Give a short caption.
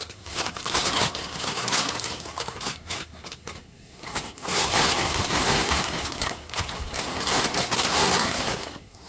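Thin plastic shopping bag crinkling and rustling almost without a break as a ferret wriggles and rolls around inside it, with a few short lulls when it lies still.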